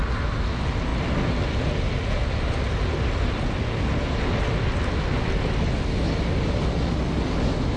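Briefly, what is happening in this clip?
Steady low rumble of wind on the microphone with road noise, as from a camera on a moving bicycle.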